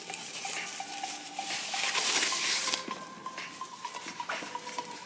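Paper and plastic wrapping rustling and crinkling as it is pulled out of a new tote bag, louder for about a second a little before halfway, with a few light metallic clinks from the bag's hardware.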